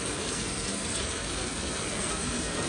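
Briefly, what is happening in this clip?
Heavy rain pouring onto a street and parked cars: a steady, even hiss.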